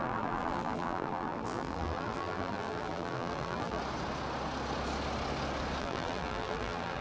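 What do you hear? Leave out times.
Road traffic passing in a city street.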